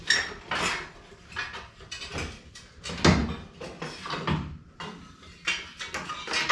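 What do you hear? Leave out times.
Irregular metal clanks, knocks and scrapes as the old stock exhaust muffler of a Can-Am Maverick X3 is worked loose and pulled out from under the rear bodywork.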